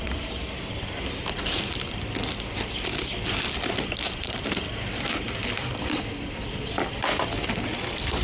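Cardboard parcel wrapped in plastic packing tape being cut with scissors and torn open by hand: irregular crinkling, tearing and snipping, with one sharper snap about seven seconds in.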